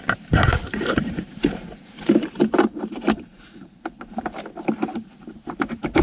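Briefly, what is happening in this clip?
Handling noise in a car's centre console: irregular clicks, knocks and rustles of plastic and cloth as an LED kit's adapter is plugged into the 12-volt power socket.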